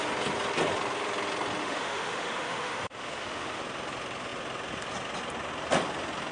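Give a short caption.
Rubbish truck running.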